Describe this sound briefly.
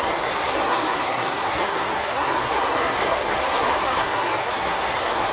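Steady running noise of diesel railcars idling at a station platform, with a faint constant tone under it.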